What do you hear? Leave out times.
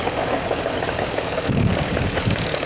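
An engine idling steadily.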